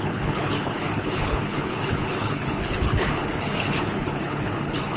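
Steady low hum and hiss of background noise, with a few faint crinkles of plastic bags being handled.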